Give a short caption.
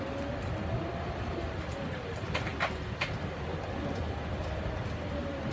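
Inside a Solaris Urbino 15 III city bus on the move: a steady low engine and road rumble, with a faint whine that rises and falls as the bus changes speed.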